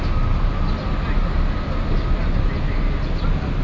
Plaza in front of the station, Traffic Sound, Birds singing
Kaohsiung City, Taiwan